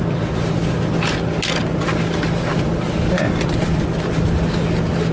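Cardboard box being opened and handled, with two sharp snaps about a second and a half apart as the flaps are pulled, over a steady low hum.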